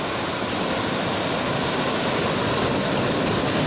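Sea surf washing and breaking around shoreline boulders, a steady rush that grows louder toward the end as a wave breaks.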